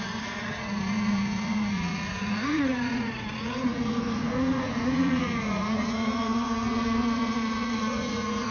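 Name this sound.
RC boat engine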